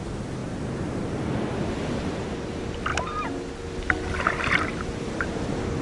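Sea water lapping and sloshing around a camera held at the waterline, with wind. A few short, sharp sounds come in the second half.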